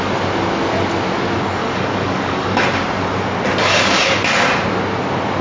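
A wall data cabinet being handled on the workbench: a single click about two and a half seconds in, then a short scraping rub about a second later as a hand moves over the cabinet's top. A steady low hum runs underneath.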